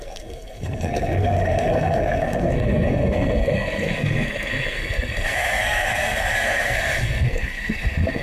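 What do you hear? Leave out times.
Scuba diver breathing through a regulator underwater.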